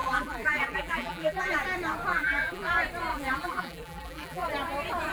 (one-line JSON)
{"title": "中山區集英里, Taipei City - traditional market", "date": "2014-04-27 11:24:00", "description": "Walking through the traditional market, Traffic Sound\nSony PCM D50+ Soundman OKM II", "latitude": "25.06", "longitude": "121.52", "altitude": "8", "timezone": "Asia/Taipei"}